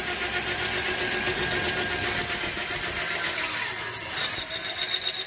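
Electric drill boring a hole through a steel frame crossmember, its motor running steadily under load.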